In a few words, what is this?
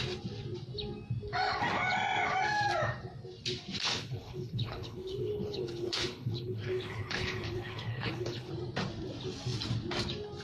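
rooster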